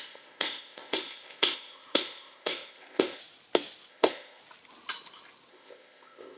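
Hammer blows driving climbing pegs into a tree trunk: about ten sharp strikes, two a second, that stop about five seconds in.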